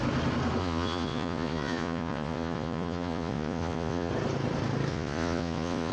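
Motorcycle engine running steadily, a continuous low pulsing drone.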